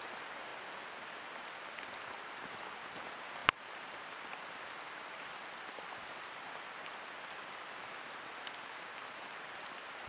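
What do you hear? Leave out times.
Steady rain falling on foliage, an even hiss, with a few sharp taps through it.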